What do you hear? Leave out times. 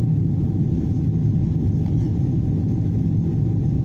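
Steady low rumble of a Boeing 777-200's engines and airflow heard inside the cabin during the climb after takeoff, with a faint steady hum above it.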